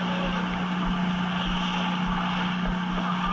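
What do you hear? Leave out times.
Steady low hum of a fishing boat's machinery running under a faint, even background noise.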